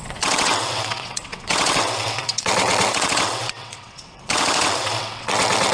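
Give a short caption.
Full-auto AR-pattern (M16-type) carbine firing six short bursts of a few rounds each, with the shots ringing off the walls of an indoor range.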